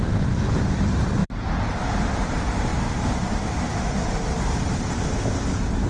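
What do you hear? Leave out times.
Motorcycle ridden at road speed: heavy wind noise on the microphone over the engine's steady drone.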